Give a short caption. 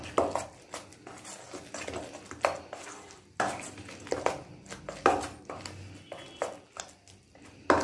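A hand mixing a thick spice and gram-flour paste in a stainless steel bowl: irregular wet scrapes and squelches.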